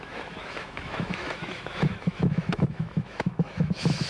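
Footsteps of people jogging on grass: a quick run of soft, low thuds, about four to five a second, growing denser in the second half.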